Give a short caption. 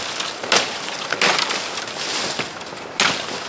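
A hatchet chopping into a fallen log.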